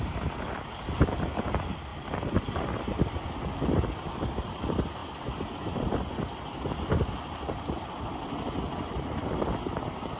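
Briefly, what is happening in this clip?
Cummins X15 diesel in a Kenworth T680 semi tractor idling steadily, with gusts of wind buffeting the microphone now and then.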